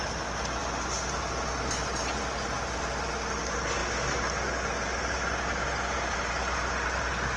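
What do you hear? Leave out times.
Foam concrete mixing machine running steadily, a continuous mechanical drone with a low hum.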